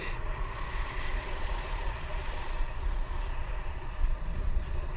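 Wind rushing over a GoPro's microphone while riding a bicycle along a paved path, with road noise from the tyres: a steady low rumble.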